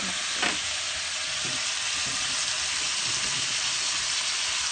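Squid pieces sizzling steadily as they fry in butter in a pan, stirred with a spatula, with one knock of the spatula against the pan just under a second in.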